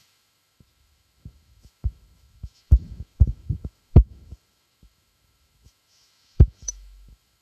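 Irregular dull thumps of fingers tapping and pressing on a phone's touchscreen, picked up through the phone's own microphone. They come in a cluster around three to four seconds in and once more, sharply, near the end.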